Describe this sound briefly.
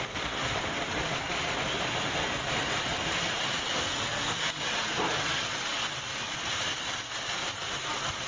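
Water pouring and splashing from inflow pipes into a concrete trout raceway.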